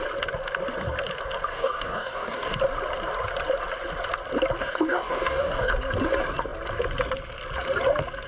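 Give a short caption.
Muffled underwater sound picked up by a snorkeler's camera: water gurgling and moving against the housing, with a steady hum running through it and scattered low thumps and small clicks.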